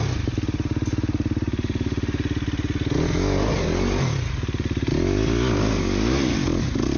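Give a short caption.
Enduro dirt bike engine under way on a rough trail, revving up and down repeatedly as the rider opens and closes the throttle, with the rise and fall of each rev clearly heard several times.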